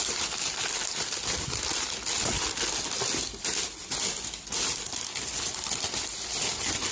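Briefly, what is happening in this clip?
Brown kraft packing paper crumpled and rustled by hand in an irregular crackle.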